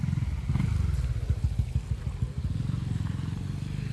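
Small motorcycle engine running close by, a low pulsing rumble that gets louder about a second in.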